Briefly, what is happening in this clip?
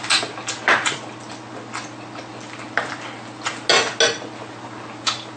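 Metal spoon clinking and scraping against a ceramic bowl in scattered short clicks.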